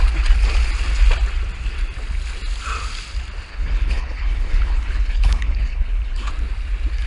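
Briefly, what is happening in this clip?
Water rushing and splashing against a surfski hull as it is paddled through rough, choppy sea, with scattered sharp splashes from the paddle strokes and bow spray. A steady wind rumble sits on the microphone underneath.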